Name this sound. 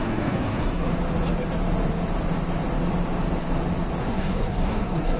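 bus engine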